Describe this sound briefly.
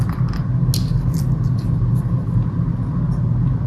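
A few light metallic clicks and taps as small metal parts are handled on an electric scooter's front-wheel axle, over a steady low hum.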